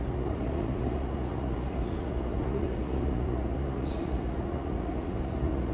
East Hollywood, Los Angeles, Kalifornien, USA - LA - underground station, early afternoon
LA - underground station vermont / santa monica, 2:30pm, distant voices, train arriving and leaving;
CA, USA, 24 January 2014, 14:30